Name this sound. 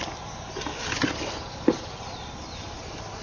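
water splashing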